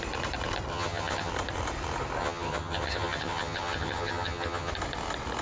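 A spray paint can being shaken, its mixing ball rattling in rapid clicks, about six a second, in two bouts. A steady hiss runs underneath.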